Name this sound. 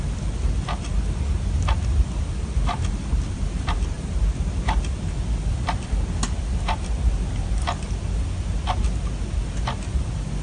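clock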